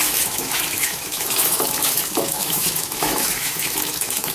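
Wooden spatula stirring thick, wet beef curry in a non-stick pan: sloppy squelching with irregular short scrapes and knocks against the pan as the sauce reduces.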